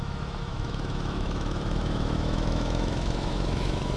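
KTM Duke 200's single-cylinder engine pulling uphill, its revs rising slightly through the middle, with a steady rush of wind on the microphone.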